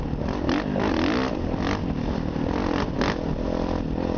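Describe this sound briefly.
Kawasaki KX450F single-cylinder four-stroke dirt bike engine running under load at trail speed, its pitch rising and falling with the throttle, heard through a helmet-mounted camera with heavy wind rumble. Scattered sharp knocks and clatter come from the bike over rough ground.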